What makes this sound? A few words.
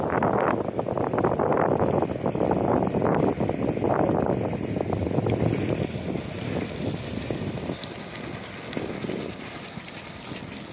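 wind noise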